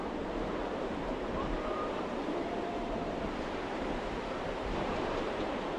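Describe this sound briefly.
Ocean surf breaking and washing up the beach in a steady, continuous rush.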